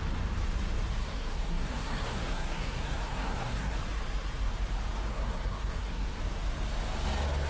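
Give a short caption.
Road traffic heard from inside a moving vehicle.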